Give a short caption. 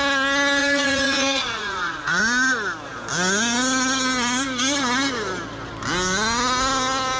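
Losi 5T's 45cc OBR two-stroke gas engine revving as the truck is driven hard.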